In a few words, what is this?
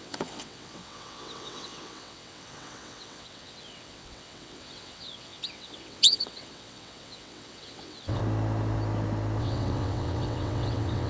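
pika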